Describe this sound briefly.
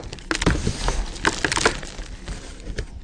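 Blocks of gym chalk crunching and crumbling as bare hands squeeze and crush them into powder: a string of dry, crisp crunches.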